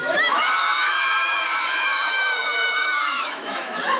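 A crowd of party guests yelling and cheering together in one long held shout, the surprise-party shout as the birthday woman walks in. It breaks off near the end.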